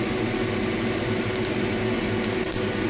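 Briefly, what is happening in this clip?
Battered banana fritters sizzling and crackling in hot oil in a frying pan, with a steady hum underneath.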